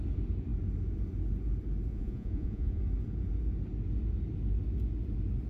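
Steady low rumble of engine and airflow noise inside an airplane cabin as it descends on approach to landing.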